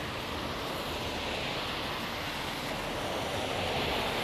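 Cars passing on a rain-wet road: a steady hiss of tyres through surface water, swelling a little about four seconds in.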